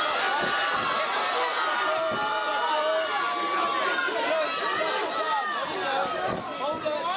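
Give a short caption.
A crowd of spectators shouting and calling out, many voices overlapping, at a steady, fairly loud level.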